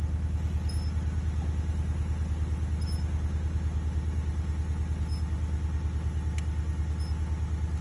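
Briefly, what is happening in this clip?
2012 Chevy Silverado pickup engine idling steadily at about 700 rpm.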